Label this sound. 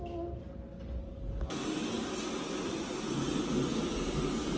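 rain soundtrack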